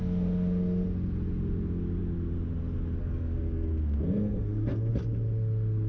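Straight-piped Subaru WRX turbocharged flat-four running steadily while cruising, heard from inside the cabin. About four seconds in the engine note changes, and two sharp clicks follow.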